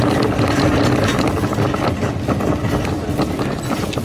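Rustling and many quick clicks of handling noise from a handheld camera carried while walking, over a faint steady low hum.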